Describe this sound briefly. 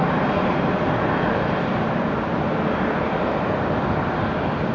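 Boeing E-6B Mercury's four CFM F108 turbofan engines running steadily as the jet lines up on the runway for takeoff: a continuous jet rumble with a faint steady whine.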